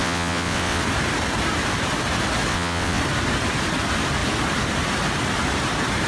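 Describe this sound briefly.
Fast-flowing, turbulent whitewater rushing in a steady, even roar of noise, unchanging throughout.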